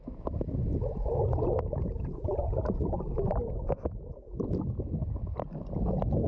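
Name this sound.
water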